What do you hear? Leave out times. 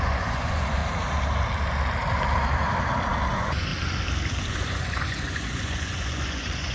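Steady wind rumble on the microphone with a rushing hiss over it.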